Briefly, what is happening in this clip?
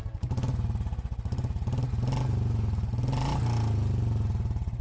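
Royal Enfield Bullet's single-cylinder engine starting and running with a rapid, even exhaust beat.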